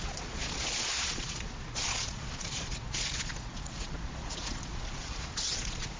Casa del Reloj, dry leaves
walking over cruncy dry leaves